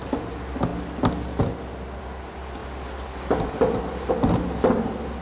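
Cloth wiping marker off a whiteboard: rubbing strokes with a string of short knocks, several in the first second and a half and more from about three and a half seconds on.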